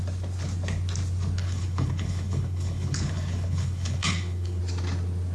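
Small clicks and taps of parts being handled and fitted on a radio-controlled truck chassis, the sharpest a little after four seconds in, over a steady low hum.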